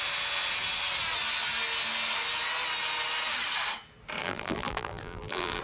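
Makita 40V XGT cordless circular saw cutting through a stack of framing lumber, a steady noise that cuts off suddenly about three and a half seconds in. A few short knocks follow.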